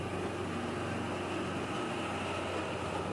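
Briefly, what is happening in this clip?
A DFH21 diesel-hydraulic locomotive on a metre-gauge line pulls away and comes closer. Its engine drone grows steadily louder, with a faint whine slowly rising in pitch as it gathers speed.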